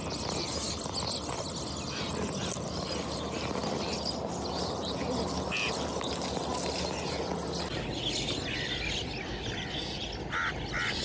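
Birds calling over a steady outdoor hiss, with a couple of sharp pebble clicks as a hand sorts through river gravel; a quick run of short bird calls comes near the end.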